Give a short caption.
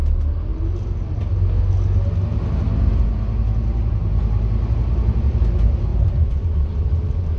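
Scania N230UD double-decker bus's five-cylinder diesel engine and drivetrain heard from inside the passenger saloon, with a low rumble throughout.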